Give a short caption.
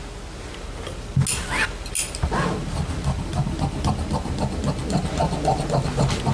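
Fabric shears cutting through fusible interfacing around collar pieces on a cutting table, with sharp blade snips and the rustle of fabric and interfacing being handled.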